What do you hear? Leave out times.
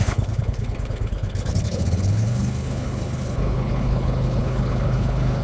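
Hustler Super S stand-on mower engine being started: a few faint key clicks.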